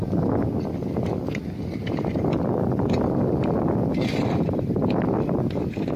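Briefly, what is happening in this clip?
Wind buffeting the microphone.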